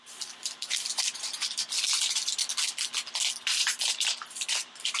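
Foil trading-card pack wrapper crinkling as it is pulled open by hand: a rapid, uneven stream of sharp crackles, starting about a third of a second in.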